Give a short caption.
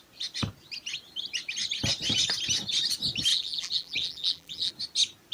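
A brood of newly hatched chicks peeping together.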